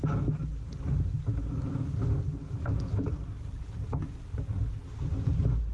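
Knocks and thumps on an orange plastic kayak's hull over a constant low rumble, as the paddler climbs out onto a muddy bank and steadies the rocking boat.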